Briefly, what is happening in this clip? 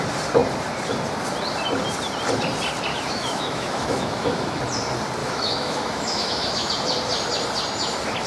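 Outdoor background noise with small birds chirping.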